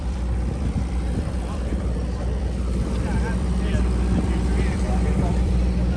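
A steady, loud low engine hum, like a generator or idling truck engine, with faint crowd chatter over it.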